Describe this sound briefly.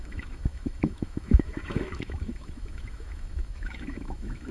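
Muffled underwater sound heard through a GoPro's waterproof housing: water moving and rumbling, with scattered sharp clicks and knocks.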